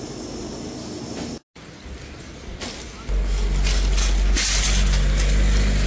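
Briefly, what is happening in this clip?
Steady low hum of supermarket freezer cabinets.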